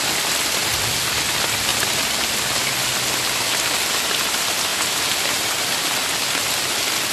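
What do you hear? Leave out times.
Heavy tropical rain falling steadily on wet brick paving and trees.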